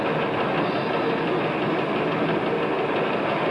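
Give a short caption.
Death metal band playing live on distorted electric guitars and drums: a dense, unbroken, muddy wall of sound with no treble, as on an old camcorder recording.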